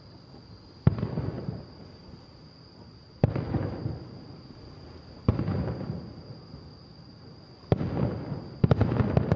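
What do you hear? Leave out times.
Aerial firework shells bursting.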